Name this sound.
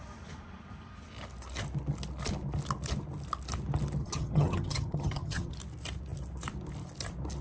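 crunching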